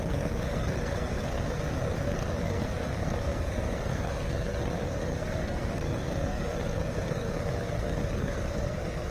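Ultralight trike's engine and propeller running steadily in flight, heard close up from the tail boom, mixed with a rush of wind over the microphone.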